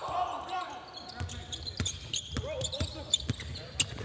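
Basketball dribbled on a hardwood court, about two bounces a second from a little after the start, with faint voices on the court.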